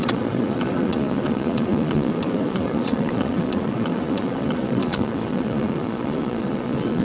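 Car driving on the road, heard from inside the cabin: a steady low rumble of engine and tyre noise, with frequent light, irregular clicks and rattles over it.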